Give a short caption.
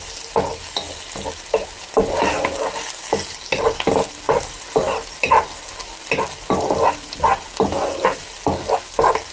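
Chopped onion and garlic sautéing in hot oil in a kadhai, sizzling steadily, while a wooden spatula scrapes and knocks against the pan in quick, irregular strokes.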